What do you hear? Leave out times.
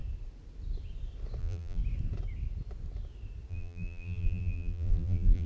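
Gusty low rumble of wind buffeting the microphone on open water, with a small bird chirping again and again in the background.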